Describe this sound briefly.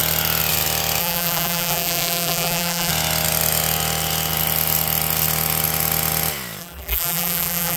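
Stihl KombiMotor KM 131R's small 4-MIX engine running at high throttle, driving a power scythe attachment.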